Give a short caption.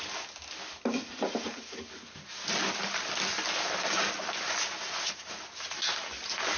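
Birdseed poured into a plastic drink bottle.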